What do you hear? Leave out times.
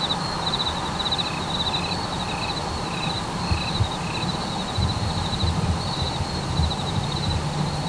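Insects calling: a steady, fast high trill.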